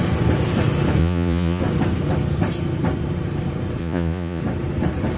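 Steady low engine rumble of motor vehicles on a street, with scattered light knocks and rattles.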